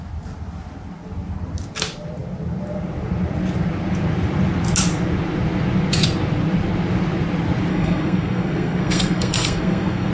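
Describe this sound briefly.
Aerosol spray paint can hissing in about a dozen short bursts, spaced irregularly, over a steady low hum.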